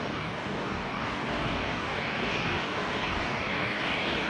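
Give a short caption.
Jet engines of a British Airways Boeing 787 Dreamliner, Rolls-Royce Trent 1000 turbofans, running as the airliner rolls along the runway. The jet noise is a continuous, steady rush.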